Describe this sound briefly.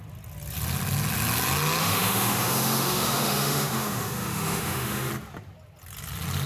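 Full-size demolition derby cars' engines revving hard over and over, the pitch climbing and falling as the cars accelerate, back up and go again.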